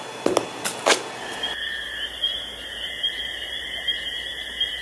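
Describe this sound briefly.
Ender 3D printer running.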